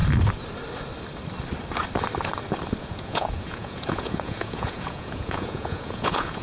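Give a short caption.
Footsteps crunching and scraping over rough lava rock and low brush at a steady walking pace.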